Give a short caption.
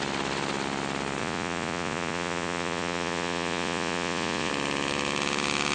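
Stearman biplane's radial engine running steadily at flying power, heard from out on the wing.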